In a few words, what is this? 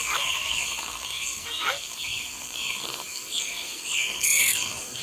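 bird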